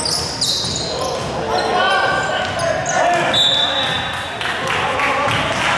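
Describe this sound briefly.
Basketball game on a hardwood gym floor: a ball bouncing on the court, with sneakers squeaking briefly a couple of times, echoing in a large hall.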